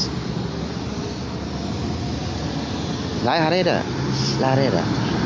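A steady low background rumble, like distant traffic, with a man's voice breaking in with a few short vocal sounds from about halfway through.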